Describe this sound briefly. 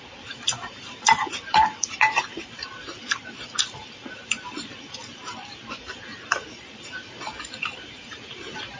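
A person chewing food close to the microphone.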